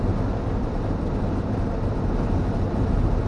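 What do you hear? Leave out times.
1952 Ford F1 pickup driving at road speed while towing a loaded trailer, heard from inside the cab: a steady drone of engine, tyres and wind, heaviest in the low end.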